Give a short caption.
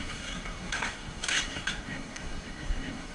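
Trash being thrown into a dumpster: a series of thumps, knocks and rustles as a board and bags land and the dumpster lid is handled.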